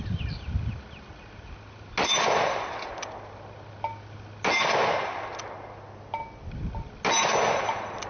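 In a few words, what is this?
revolver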